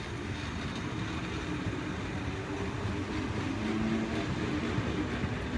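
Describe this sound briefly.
FS ALe 801/940 electric multiple unit pulling away and accelerating past, its traction motors and wheels on the rails making a dense rumble.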